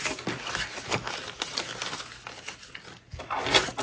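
Paper banknotes and a plastic binder pouch rustling and crinkling as euro notes are handled and slid in, with a few louder clicks near the end.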